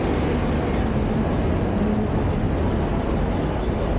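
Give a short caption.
Steady low rumble of nearby road traffic.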